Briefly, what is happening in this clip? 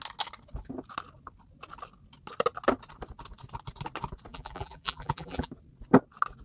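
Metal spoon stirring a thick, gritty brown sugar and coconut oil scrub in a glass jar: irregular crunching and scraping, with sharp clicks where the spoon hits the glass.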